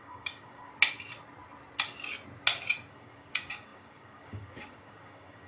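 A china plate clinking lightly against a glass bowl about six times, spaced irregularly, as grapes are tipped off it into custard.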